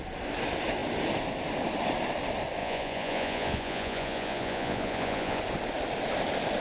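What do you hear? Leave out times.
Sea surf breaking and washing over rocks at the shoreline, with wind buffeting the microphone.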